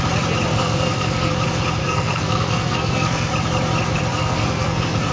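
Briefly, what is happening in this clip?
A motor running steadily, a loud even drone with a few steady tones over it.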